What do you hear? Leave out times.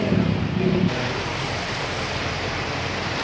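Motor traffic on a flooded road: vehicle engines with a steady wash of water and tyre noise.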